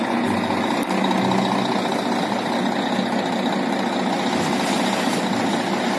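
Heavy dump truck's engine running steadily while the tipper body is raised to unload.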